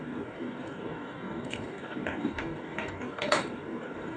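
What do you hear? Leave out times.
Slate pencil being bitten and crunched in the mouth, held close to the microphone.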